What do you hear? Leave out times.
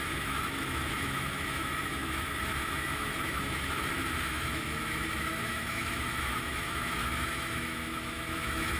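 Snowmobile engine running steadily while riding along the trail, over a steady rushing noise.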